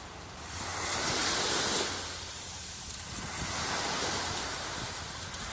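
Small sea waves breaking and washing up a sandy beach, the surf swelling and easing, with wind rumbling on the microphone.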